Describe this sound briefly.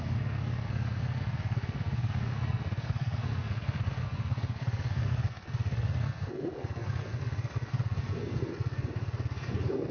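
Quad bike engine idling steadily.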